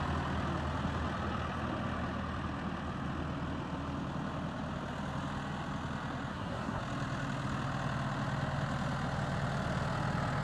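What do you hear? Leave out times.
Case IH MXU 100 tractor's diesel engine idling steadily.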